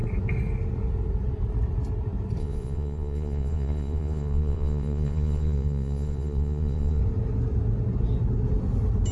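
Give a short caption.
A car driving, heard from inside the cabin: a steady low engine and road rumble.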